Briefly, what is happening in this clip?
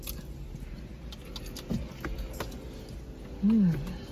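Close-up chewing and biting into fried chicken, with scattered crisp crunches and mouth clicks.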